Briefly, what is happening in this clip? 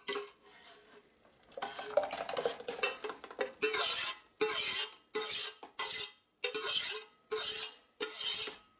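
Metal ladle scraping and clinking against the inside of a stainless steel pot, scooping out the last of the jam.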